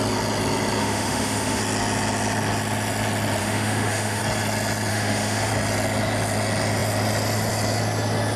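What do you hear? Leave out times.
Volvo L70E wheel loader with a front-mounted Øveraasen snowblower working at steady high speed, its engine drone and the blower's rush of thrown snow blended into one even roar.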